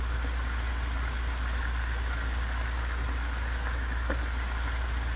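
Steady low hiss of room noise with a constant low hum, and one faint click about four seconds in.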